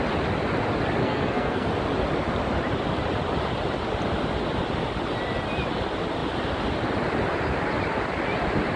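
Steady wash of ocean surf mixed with wind rumbling on the phone's microphone.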